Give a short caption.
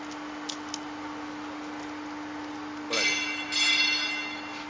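Pieces of thin cut glass clicking and clinking as they are handled over a steady electrical hum.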